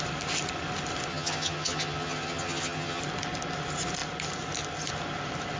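Clear plastic sleeves holding artist trading cards being handled and shuffled: light crinkles and a scatter of small clicks, which stop about five seconds in.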